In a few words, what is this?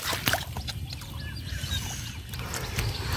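water splashing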